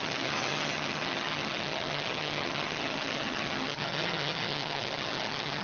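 Steady rush of falling water with the faint chatter of a crowd of swimmers, the open-air ambience of a water park wave pool. The sound changes abruptly about three and a half seconds in.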